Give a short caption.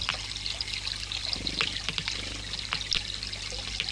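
Small garden water feature trickling and splashing steadily.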